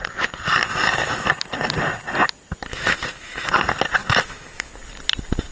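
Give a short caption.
Handling noise from gloved hands and clothing rubbing and knocking against the camera right at its microphone: close crackling and scraping with many sharp clicks.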